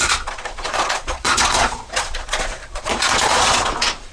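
Toiletries being handled from a cloth toiletry bag: small plastic bottles and caps clicking and knocking, with rustling as things are moved about.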